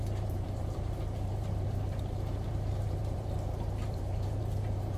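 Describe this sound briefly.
Front-loading washing machine in its wash cycle: a steady low motor hum as the drum turns, with the laundry tumbling and water sloshing inside.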